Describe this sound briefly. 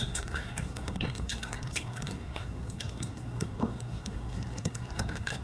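Close-miked eating of a spicy braised rabbit head: chewing and gnawing at the meat, with many sharp, irregular clicks and smacks from lips, teeth and bone.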